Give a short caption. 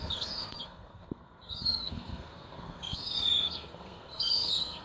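Juvenile gulls giving short, thin, high-pitched begging calls over and over, typical of young gulls that have seen their parents.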